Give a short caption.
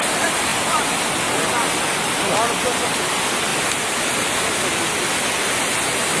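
A steady rushing noise under faint men's voices talking at a distance.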